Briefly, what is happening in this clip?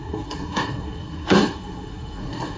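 Hard plastic clunks and clicks from a child car seat being handled and shifted on its ISOFIX mounting. About five separate knocks.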